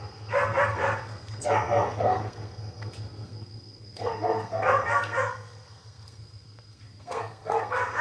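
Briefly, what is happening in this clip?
Dog barking in four bouts of a few barks each, with short pauses between them.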